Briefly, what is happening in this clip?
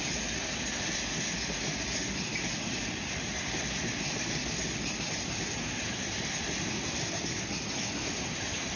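Freight train of grey bulk powder wagons rolling past at steady speed.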